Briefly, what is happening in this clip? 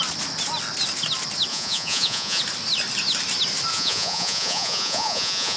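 Baby chicks peeping.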